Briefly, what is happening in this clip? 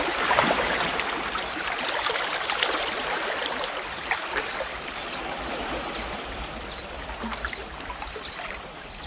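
Small waves lapping and trickling among the rocks at the edge of a calm sea: a steady wash of water that rises and falls gently, with light splashes.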